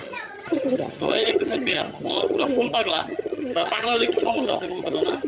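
Domestic pigeons cooing, a warbling run of coos that starts about half a second in and carries on.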